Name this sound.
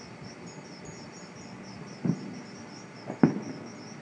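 cricket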